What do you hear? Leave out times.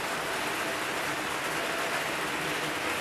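Model train rolling past on layout track: a steady hiss of small wheels on rails, with a faint motor hum.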